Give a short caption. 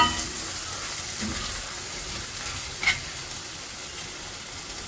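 Sliced onions, tomatoes and spice powders sizzling in a stainless steel pan as they are stirred with a metal spoon.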